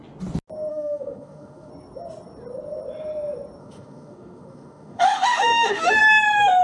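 Rooster crowing: one or two fainter crows in the first half, then a loud crow near the end that holds and falls in pitch as it finishes. A sharp click comes about half a second in.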